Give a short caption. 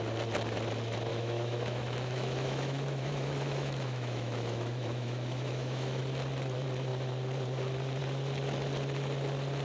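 Caterham SP/300.R race car's engine heard from the cockpit under wind rush, running at fairly steady revs on track.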